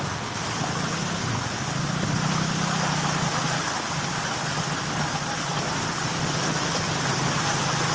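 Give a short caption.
Vehicles wading through floodwater: a steady rush of water sprayed by the wheels.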